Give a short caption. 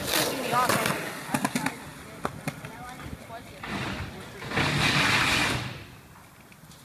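Skateboard on asphalt: scattered clacks.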